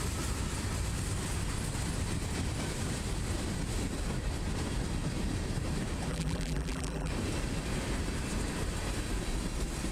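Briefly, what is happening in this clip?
Freight cars of a passing train, tank cars and covered hoppers, rolling by steadily: a continuous rumble and clatter of steel wheels on the rails, with no change in pace.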